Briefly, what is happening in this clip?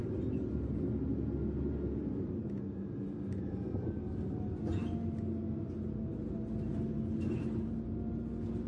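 Karsan Bredamenarinibus Avancity+L CNG city bus heard from inside the cabin while driving: a steady engine and drivetrain drone with a fainter whine that falls and rises in pitch as the speed changes. Scattered rattles and knocks from the bus body come through it.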